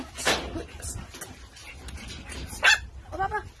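Pomeranian puppy barking in a few short, high yaps, the loudest one near the end.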